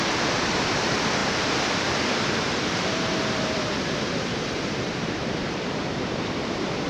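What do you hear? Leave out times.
Ocean surf breaking on the beach with wind buffeting the microphone, a loud, steady rush of noise.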